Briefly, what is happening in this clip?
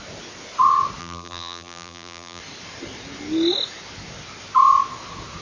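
A frog calling at night.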